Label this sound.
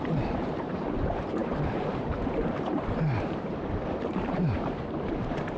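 paddling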